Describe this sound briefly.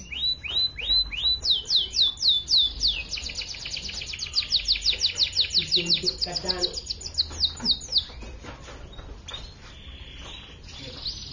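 Red canary singing: a run of quick downward-sweeping whistled notes that speeds up into a fast, loud rolling trill.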